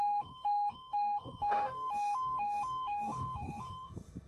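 Railway level crossing warning alarm starting up: a single-pitch tone beeping about twice a second, which changes about halfway through to a tone alternating between two pitches. It warns that a train is approaching and the barriers are about to come down.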